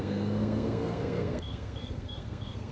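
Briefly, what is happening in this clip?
CFMOTO 800MT Explore's parallel-twin engine accelerating.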